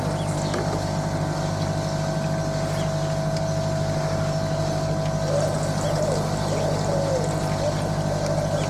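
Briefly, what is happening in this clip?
Koi pond air pump running with a steady electric hum and a thin steady whine above it, just switched back on to aerate the pond.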